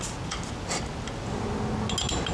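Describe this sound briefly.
Hand work with a 6 mm Allen key on the bolts of a driveshaft center-support carrier: irregular metallic clicks, taps and scrapes as the key seats in the bolt heads and the carrier halves are fitted together.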